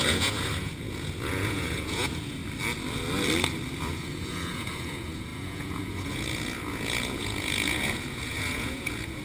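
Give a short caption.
Motocross bikes racing around the dirt track at a distance, engines revving and droning.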